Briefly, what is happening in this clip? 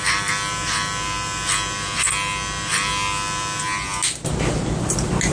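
Electric hair clipper running with a steady buzz, with frequent small clicks as it works through hair.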